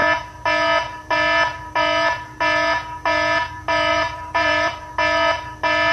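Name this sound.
alarm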